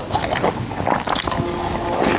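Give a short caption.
Close-miked chewing of braised stingray, with the soft cartilage crunching between the teeth in a dense run of small crackles.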